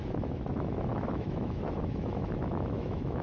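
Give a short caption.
Miller E3 furnace's squirrel-cage blower running steadily: an even rush of moving air and motor noise with no change in level.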